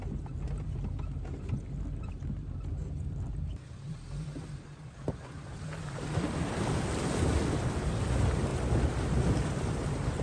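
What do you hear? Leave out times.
Off-road buggy's engine running as it drives over rough, wet ground: a low steady rumble with scattered knocks and rattles.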